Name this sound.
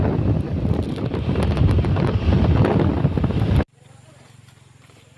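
wind noise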